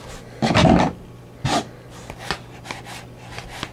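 Glossy football trading cards being flipped through by hand, slid off the stack one at a time. A series of short papery swishes and snaps, the loudest about a second in.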